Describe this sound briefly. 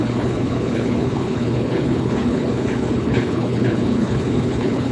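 Late-1970s Maytag A806 top-load washing machine running with a large load of sheets, its motor humming steadily.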